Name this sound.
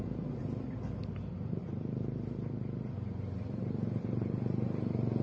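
truck engine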